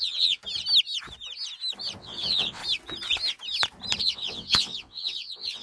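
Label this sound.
chick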